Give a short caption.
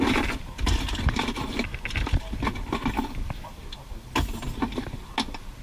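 Irregular clicks, knocks and rustles of handling inside a car cabin, with a few low thumps among them.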